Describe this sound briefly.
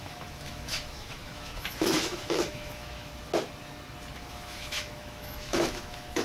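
Scattered knocks and clatter of hard objects being handled and set down.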